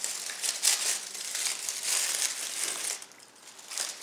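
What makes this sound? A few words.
dry leaves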